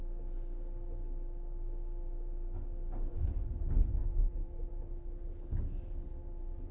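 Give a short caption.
Inside a 415 series electric train car at departure.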